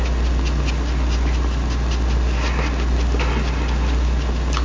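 Makeup sponge dabbing and blending foundation on the face: faint, irregular soft pats, with one sharper click near the end, over a steady low electrical hum.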